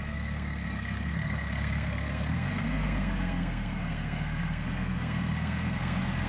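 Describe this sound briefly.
Massey Ferguson 6028 compact diesel tractor engine running steadily as the tractor drives toward the listener, growing gradually louder as it nears.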